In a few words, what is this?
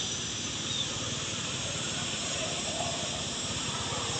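insects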